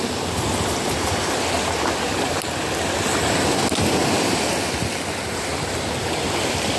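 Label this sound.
ocean waves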